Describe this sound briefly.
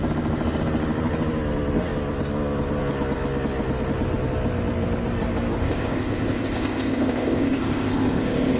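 Dirt bike engine running while riding, loud and steady, its pitch climbing and dropping with the throttle and gear changes.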